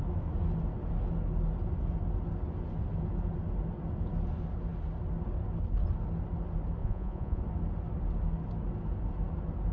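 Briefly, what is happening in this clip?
Steady road noise inside a moving car's cabin: a low engine and tyre hum on a wet road.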